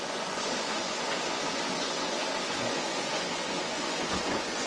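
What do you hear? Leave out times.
Steady rush of water pouring into a pool as it is being filled.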